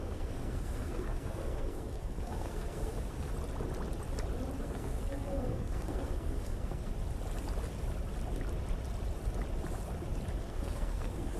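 Steady low rumble of wind on the microphone, with faint lapping water.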